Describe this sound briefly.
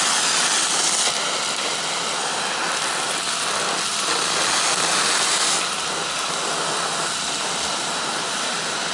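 A few soft handling clicks.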